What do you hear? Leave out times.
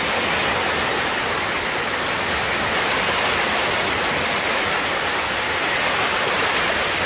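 Sea surf at night.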